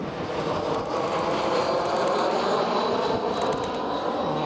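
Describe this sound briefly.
Twin-engine jet airliner passing low overhead: loud, steady jet engine noise whose pitch bands sweep as the aircraft goes over.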